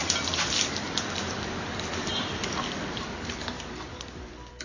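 Wet, crackly squishing of hands rubbing a thick yogurt-and-gram-flour masala paste onto whole pearl spot fish in a glass bowl, with small ticks, slowly fading.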